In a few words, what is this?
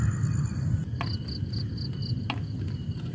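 insects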